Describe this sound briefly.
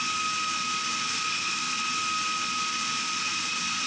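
Steady industrial machinery noise: a high whine over a loud, even hiss.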